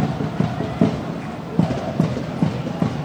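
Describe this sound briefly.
Stadium sound at a sparsely attended football match.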